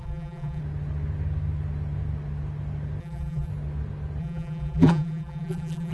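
A steady low hum, with a sharp knock about four and a half seconds in and a few light clicks near the end as two spot-welded battery cells, joined by a nickel strip, are handled.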